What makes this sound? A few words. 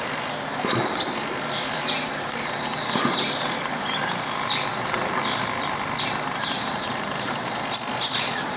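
birds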